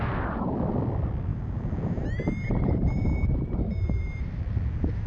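Paraglider variometer beeping its climb tone: a run of short, high beeps, each sliding up in pitch as it starts, about halfway through, which signals that the glider is rising in lift. Steady wind rush on the microphone from the airflow of flight runs under it, loudest at the start.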